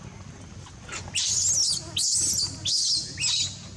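Newborn macaque crying: four short, shrill, high-pitched screeches in quick succession, starting about one and a half seconds in. These are an infant's distress cries at being separated from its mother.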